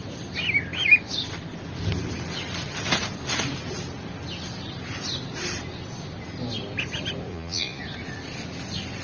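Duckling peeping in short chirps now and then, with a few brief rustles.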